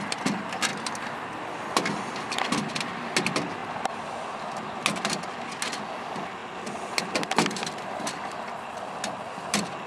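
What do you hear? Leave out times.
Wire cutters snipping through the wiring of an old radio receiver, heard as scattered sharp clicks and snips at irregular intervals, with light clinks of metal parts being handled.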